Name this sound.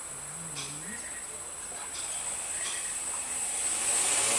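drone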